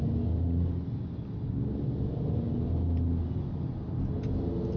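Low, steady road rumble inside a Tesla electric car's cabin as it drives away from a stoplight, with a few faint ticks in the second half.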